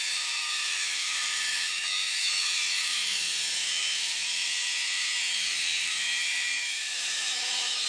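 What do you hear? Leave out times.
Angle grinder with a thin cutoff disc cutting a steel plate, shrieking steadily with a wavering whine as the disc bites.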